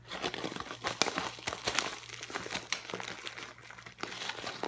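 Crumpled kraft paper bag crinkling and rustling as hands rummage inside it, with many small sharp crackles.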